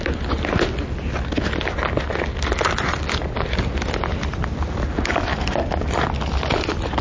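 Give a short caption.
Shrink-wrapped sterile implant box being unwrapped by hand: plastic wrap crinkling and tearing in irregular crackles, with a few sharper snaps scattered through.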